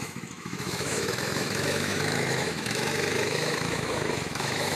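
Small go-kart engine running as the kart drives over leaf-covered ground, a steady buzzing drone that comes up over the first second and then holds.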